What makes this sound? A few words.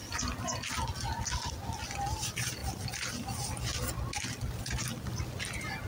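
footsteps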